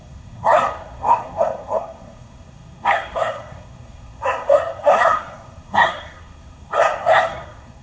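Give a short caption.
Dog barking repeatedly in quick runs of several barks with short pauses between: persistent nuisance barking.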